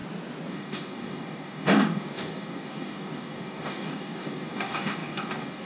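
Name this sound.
kitchen knock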